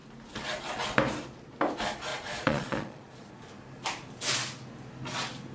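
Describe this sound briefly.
Chinese cleaver slicing raw beef brisket on a wooden chopping board: irregular knocks of the blade against the wood between cuts through the meat.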